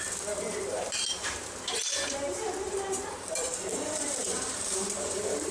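Ghee-coated aloo paratha sizzling on a flat tawa griddle, with a few sharp clinks of a metal spoon and spatula against the pan, the loudest about one and a half seconds in.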